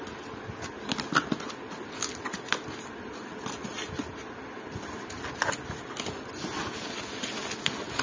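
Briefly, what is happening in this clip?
A cardboard box being opened by hand and its bubble-wrapped contents handled: irregular crackles, rustles and scrapes of cardboard flaps and plastic bubble wrap, over a faint steady hum.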